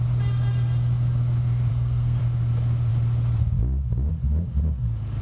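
BMW M Roadster's straight-six engine running with a steady low drone, heard from the open cabin; about three and a half seconds in its note wavers and shifts as the engine speed changes.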